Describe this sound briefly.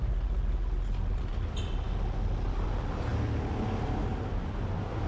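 Steady city street ambience: road traffic noise with a heavy low rumble, heard from a moving bicycle.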